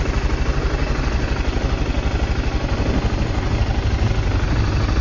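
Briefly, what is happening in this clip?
Motorcycle engine running steadily while under way.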